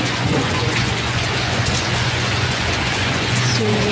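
Heavy rain falling steadily onto wet, puddled pavement, an even hiss.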